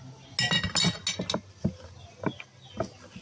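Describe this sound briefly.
A wooden spoon knocking against a mesh strainer and plastic mixing bowl.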